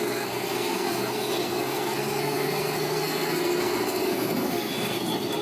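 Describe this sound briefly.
Heavy diesel engine running steadily, its pitch wavering slightly now and then.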